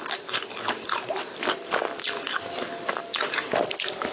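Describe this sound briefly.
Close-miked crunching and chewing of crisp fried food, mainly Mughlai paratha. There are many small sharp crackles as pieces are torn and bitten, in irregular runs throughout.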